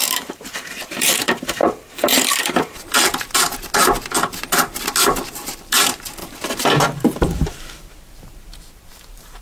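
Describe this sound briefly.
Bursts of quick clicking and clatter from a hand ratchet with a socket on an extension undoing the bolts of the plastic underbody panel, with a couple of short pauses.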